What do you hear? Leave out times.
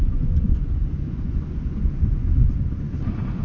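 Steady low outdoor rumble.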